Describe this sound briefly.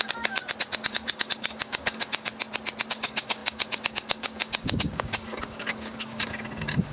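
Hand hammer forging a red-hot steel hoe blade on a flat steel block anvil.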